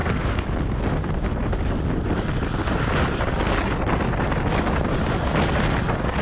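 Steady wind rushing over an exposed camera microphone riding on a lowboy trailer's load, over the low running noise of the Peterbilt truck and trailer under way.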